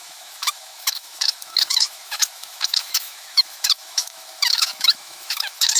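Small metal parts of a brass model tractor being handled and fitted by hand: a run of short clicks, scrapes and squeaky scratches, closer together from about half a second in.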